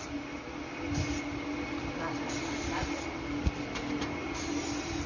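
Aerosol spray can hissing in four short bursts of different lengths, sprayed onto a cow's sprained, swollen leg, over a steady low hum.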